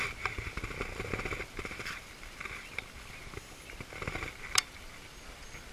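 Handling noise from a baitcasting rod and reel worked by hand: a low, uneven rumble and rustle with a few sharp clicks, the loudest a little under five seconds in.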